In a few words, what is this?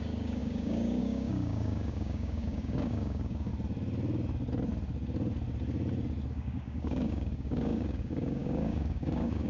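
ATV engine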